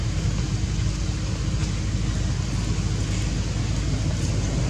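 Steady low rumble with a lighter hiss over it, outdoor background noise without any distinct events.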